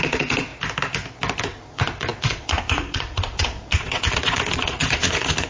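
Fast typing on a DrunkDeer A75 keyboard with pre-lubed magnetic Hall-effect switches: a dense stream of key clacks with a brief pause about two seconds in.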